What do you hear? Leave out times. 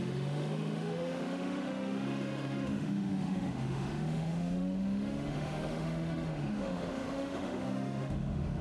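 Mercedes-Benz G350d diesel accelerating through its aftermarket valvetronic catback exhaust.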